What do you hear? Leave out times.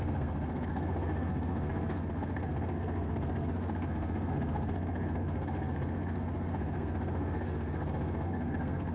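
Euro 3200 diesel-electric locomotive running steadily under way, heard from its cab: an even, unchanging low engine drone with rumble.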